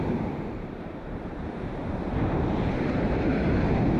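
Waves breaking and washing up the beach, a steady rushing surf with wind buffeting the microphone. The surf grows louder about halfway through.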